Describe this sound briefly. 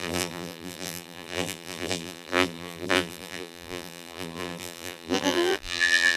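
Anglo-Nubian goats bleating.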